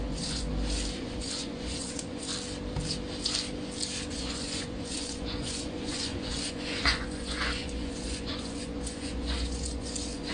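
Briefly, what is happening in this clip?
Hands rubbing and smearing lard across a sheet of rolled-out dough, a run of faint soft strokes, over a steady low hum.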